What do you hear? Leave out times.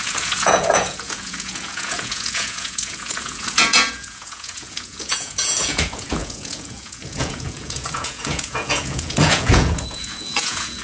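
Cold cooked rice sizzling steadily in hot sesame and grapeseed oil in an enameled pan, with a handful of sharp knocks against the pan.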